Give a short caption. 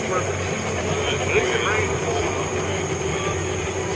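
Outboard motor of a small boat running with a steady low hum as the boat passes, with people's voices chattering over it.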